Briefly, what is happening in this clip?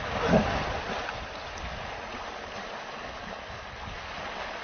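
Water splashing in irregular bursts as a hippo struggles with a waterbuck, under wind rumbling on the microphone.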